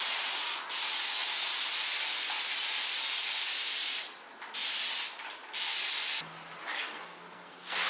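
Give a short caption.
Fine-mist water spray bottle dampening a shirt for ironing.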